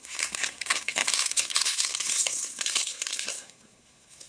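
Metal spoon stirring drink powder into a glass of water: a busy run of scraping and small clicks against the glass that stops about three and a half seconds in. The powder is not dissolving and sits at the bottom of the glass.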